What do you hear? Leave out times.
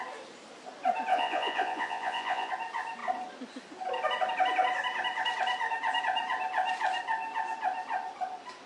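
A man's high falsetto voice wailing without accompaniment in five bursts.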